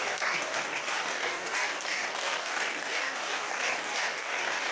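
A congregation applauding: many hands clapping at a steady level.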